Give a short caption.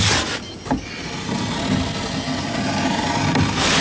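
Compass point and pencil scraping and rubbing along a curved softwood board as a line is scribed parallel to its edge.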